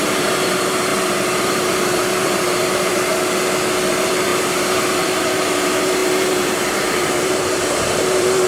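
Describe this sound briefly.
Woodworking shop machinery around a four-head CNC router running steadily: a constant airy whir with a steady hum note underneath.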